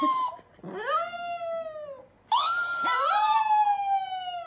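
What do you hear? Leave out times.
Chihuahua howling.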